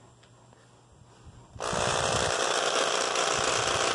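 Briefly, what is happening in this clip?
Electric hand drill running steadily as its bit drills out the rivet post on the underside of a die-cast toy car.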